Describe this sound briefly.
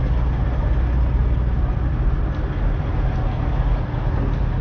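Steady low rumble of idling diesel semi-truck engines, with people talking faintly in the background and a few sharp clicks.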